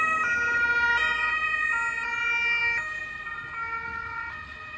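Carabinieri patrol car siren sounding, its tones switching pitch every half second or so. It starts suddenly and grows quieter from about three seconds in.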